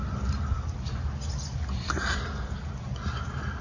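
Backyard hens pecking and eating at a watermelon bowl of mixed fruit, with faint pecking clicks and three soft, short clucks.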